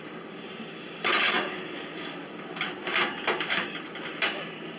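A few light metal knocks and clinks of an oven rack and baking sheet being handled with an oven mitt, the loudest about a second in.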